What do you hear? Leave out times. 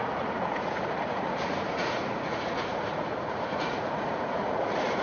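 A passing vehicle rattling along the street.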